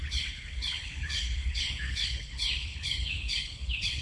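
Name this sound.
bird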